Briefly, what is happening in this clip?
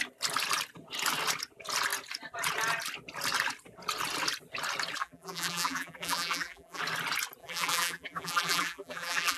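Electrolux LTM15 top-load washing machine in its agitation wash, churning a king-size duvet in soapy water.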